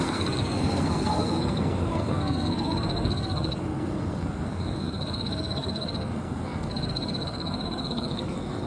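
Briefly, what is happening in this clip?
Outdoor ambience.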